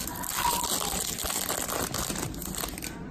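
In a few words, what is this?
card pack wrapper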